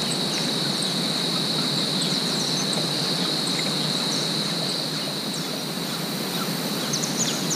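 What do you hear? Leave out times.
Steady high-pitched drone of insects calling.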